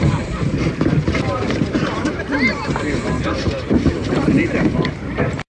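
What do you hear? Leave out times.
Indistinct talk of several people, with a few sharp knocks and clatter scattered through it.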